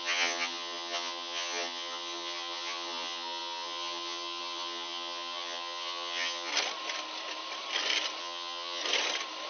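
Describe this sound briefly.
JCB tracked excavator at work: its engine and hydraulics give a steady whine that dips briefly a few times under load, while the bucket scrapes down the cut slope and loose soil and stones clatter in frequent sharp knocks.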